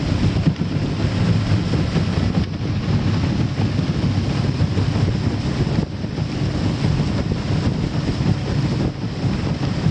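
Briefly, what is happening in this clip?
Small outboard-powered skiff running at speed, about 4,000 rpm and 20 mph. Heavy wind buffets the microphone over rushing water from the hull and wake, with the outboard's steady drone underneath.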